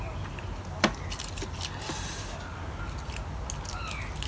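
A metal spoon knocks sharply once against a ceramic bowl about a second in. Light clicks and a brief rustle follow, and near the end there are a few crisp crackles as dried seaweed sheets are handled.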